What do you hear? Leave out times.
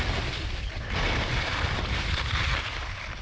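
Skis scraping and carving over packed, chopped-up snow on a steep downhill run.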